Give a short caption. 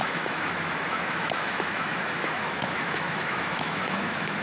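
A football being juggled.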